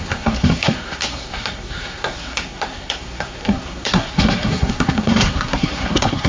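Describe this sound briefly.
A stick blender stirred through thick soap batter in a plastic tub: irregular clacks and taps as the blender head knocks against the tub's sides and bottom, with no steady motor whine.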